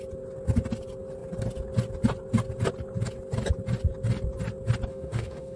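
Kitchen knife dicing eggplant on a wooden cutting board: a run of knocks as the blade cuts through and strikes the board, about two or three a second.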